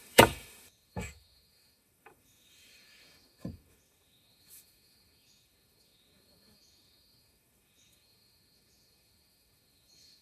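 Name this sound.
wood striking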